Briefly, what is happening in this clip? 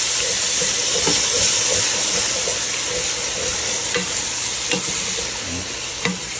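Chicken broth sizzling as it deglazes a pan of dark roux, duck and chopped vegetables, with a wooden spoon stirring and scraping the bottom of the pan.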